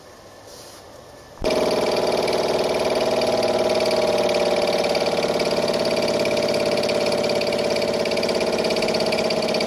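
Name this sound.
toy steam engine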